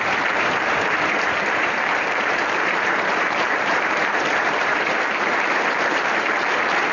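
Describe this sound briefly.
Large audience applauding: dense, steady clapping that holds at full strength throughout.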